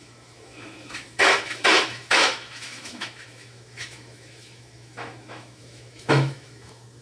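Moringa leaves being stripped by hand from their twigs over a plastic basin, rustling and knocking: three loud rustles in quick succession about one and a half seconds in, softer ones after, and another sharp knock about six seconds in.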